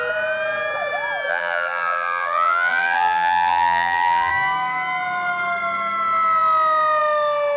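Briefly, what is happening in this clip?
Sirens of several fire engines and emergency vehicles passing in a slow procession, their wails overlapping at different pitches.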